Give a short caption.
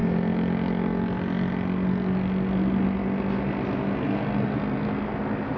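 Steady mechanical drone with a low hum inside a tunnel.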